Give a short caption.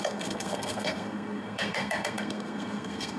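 Small wire whisk lightly beating egg whites in a stainless-steel tray, the wires ticking against the metal in quick runs.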